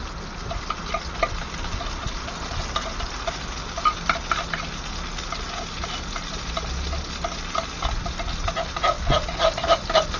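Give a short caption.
Sliced smoked sausages frying in a pan, with canned chili con carne being scraped in and stirred.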